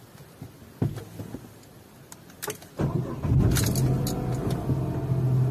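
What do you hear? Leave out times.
Dacia Logan engine started from inside the cabin: a few faint clicks.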